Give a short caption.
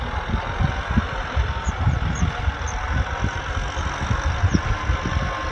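Kubota M6040SU tractor's diesel engine running steadily while plowing a muddy field.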